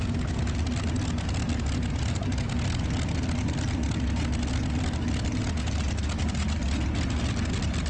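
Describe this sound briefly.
Pulling tractor engine running steadily and loudly.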